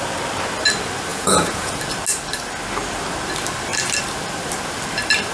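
Light clicks and taps of fingers and food against a glass plate while eating rice and fish by hand; a few scattered clicks, the sharpest a little under two and a half seconds in. About one and a half seconds in, a short mouth sound like a small burp.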